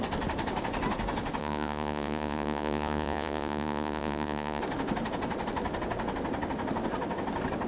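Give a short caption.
A 7½-inch gauge ride-on live-steam train running along the track: a steady rumble and clatter of the cars rolling on the rails.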